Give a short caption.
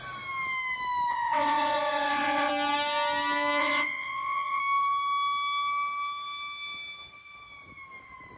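Fire apparatus sirens wailing, rising and falling in pitch.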